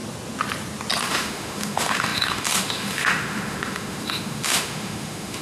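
A dozen or so light, irregular clicks and crunches; the sharpest comes about three seconds in.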